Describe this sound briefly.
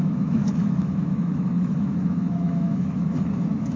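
A car driving along, its engine and road noise heard from inside the cabin as a steady low hum.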